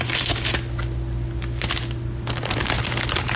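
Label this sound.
plastic card holder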